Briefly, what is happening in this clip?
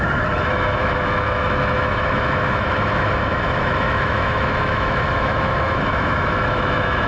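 Triumph Speed Triple 1050's three-cylinder engine running at a steady cruise, loud and even.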